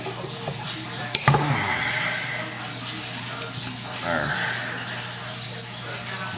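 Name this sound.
crimp tool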